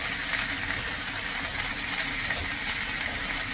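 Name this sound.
frying food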